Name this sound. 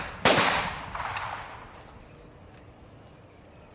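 shotgun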